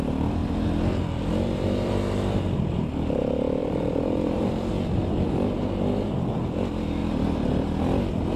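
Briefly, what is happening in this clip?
KTM 250 EXC enduro dirt bike engine under hard riding, its revs rising and falling again and again as the rider accelerates and shifts.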